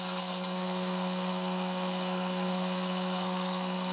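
Small hand-held electric drill running steadily at about three-quarters speed, a 0.4 mm carbide PCB drill bit spinning in its chuck as it is brought up to the tip of a brass dome nut: a steady motor hum with a whine. A brief higher hiss comes in during the first second.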